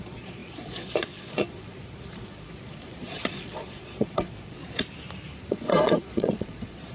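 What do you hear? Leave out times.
A knife cutting raw meat on the bone over a metal tray.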